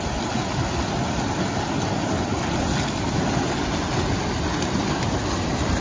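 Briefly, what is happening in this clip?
Fountain jets gushing up and splashing steadily back into the basin, a continuous rushing of water.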